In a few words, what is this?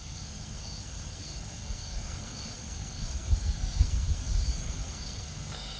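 cricket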